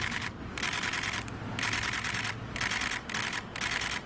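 Still-camera shutters firing in quick bursts of clicks: several short bursts, each under half a second, following close on one another.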